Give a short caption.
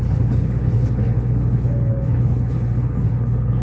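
Interior noise of the Resort Asunaro, an HB-E300 series hybrid train, running along the line, heard inside the passenger cabin: a steady low hum over an even rumble of wheels on rail, with scattered faint clicks.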